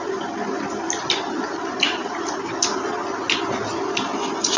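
People eating fresh fruit: soft wet chewing and a handful of short, sharp clicks of forks on the plate. The loudest click comes near the end.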